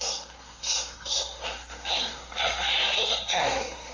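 Laughter in a run of short breathy bursts, with a longer burst about three seconds in.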